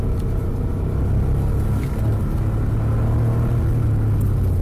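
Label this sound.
car engine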